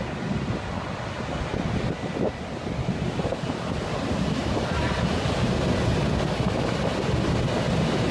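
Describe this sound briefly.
Wind buffeting the microphone over the steady rumble of drilling-rig machinery, with a couple of faint knocks.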